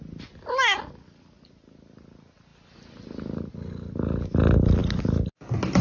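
A kitten gives one short mew about half a second in, its pitch wavering up and down. From about two and a half seconds in it purrs close up, growing louder before cutting off suddenly near the end.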